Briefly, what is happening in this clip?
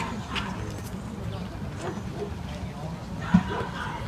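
A pitched baseball smacking into the catcher's leather mitt.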